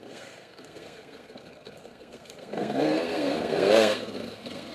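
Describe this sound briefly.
KTM dirt bike engine taking throttle in four loud bursts.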